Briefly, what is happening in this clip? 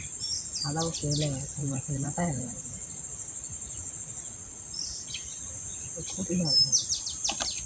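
Insects calling in a steady high-pitched drone.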